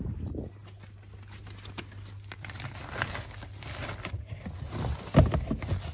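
Footsteps on a tarmac path, then plastic bin bags rustling and being pushed down into a plastic wheelie bin, with one loud thump about five seconds in. A low steady hum sits under the bin sounds.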